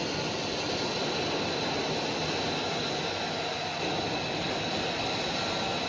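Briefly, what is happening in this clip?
Lockheed Martin F-35 Lightning II's Pratt & Whitney F135 turbofan running at low taxi power: a steady rushing roar with a high whine on top.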